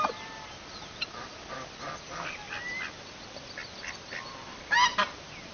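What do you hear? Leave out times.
Farmyard fowl calling.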